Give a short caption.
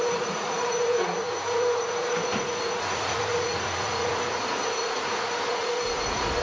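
Upright vacuum cleaner running steadily: an even rush of air with a constant motor whine.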